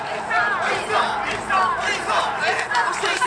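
Crowd of mikoshi bearers shouting together as they carry a portable shrine, many voices calling out at once.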